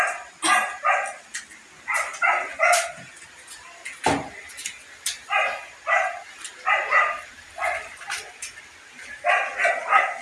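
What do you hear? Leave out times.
A dog barking over and over, in short runs of two or three sharp, high barks.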